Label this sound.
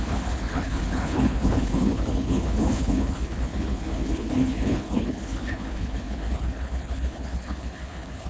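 diesel locomotive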